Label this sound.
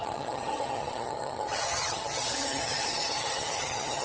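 RC excavator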